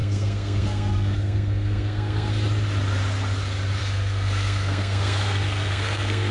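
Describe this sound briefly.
A fishing boat's motor running steadily with a deep, even hum, along with the wash of water and wind as the boat moves over the sea.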